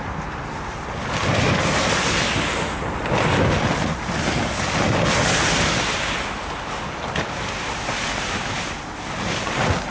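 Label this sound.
inflatable lounger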